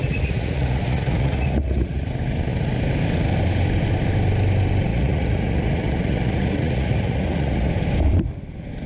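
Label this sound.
go-kart engine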